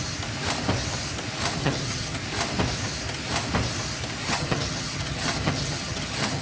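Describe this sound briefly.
Ecosystem Quick 76 film laminator running with its automatic sheet feeder, a steady machine hum broken by regular, evenly spaced clicks as sheets are picked and fed.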